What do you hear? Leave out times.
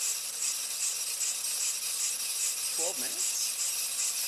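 Ammco brake lathe turning a hubless brake rotor while its cutting bits shave metal from the rotor faces, a steady high scraping hiss. The cut is set deeper to clean out a ridge and groove worn into the rotor.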